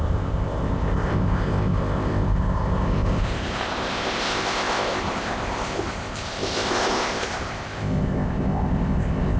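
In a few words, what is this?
ship engine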